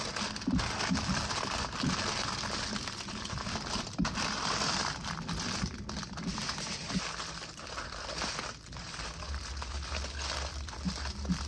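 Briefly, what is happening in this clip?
Parchment paper and aluminium foil crinkling and crumpling as sweet potatoes are wrapped by hand.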